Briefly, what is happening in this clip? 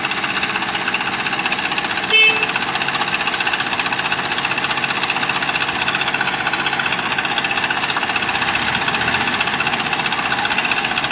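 JCB backhoe loader's diesel engine running steadily while its backhoe arm works.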